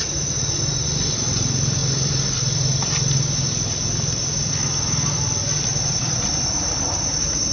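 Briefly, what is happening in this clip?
Steady, unbroken high-pitched drone of insects, with scattered faint ticks and rustles.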